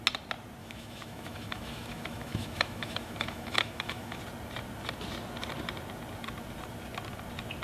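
Hand screwdriver backing out small screws from a steering wheel's Manettino switch housing: a string of irregular small metallic clicks and ticks over a faint steady hum.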